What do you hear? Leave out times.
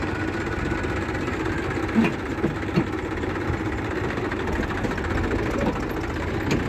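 Tractor diesel engine running steadily.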